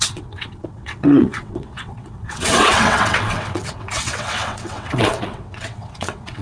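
Eating snow crab legs: the shell cracking with short crunches and clicks, a longer noisy stretch of the meat being torn and sucked out about two and a half seconds in, and chewing, with a brief hum of the voice about one and a half seconds in.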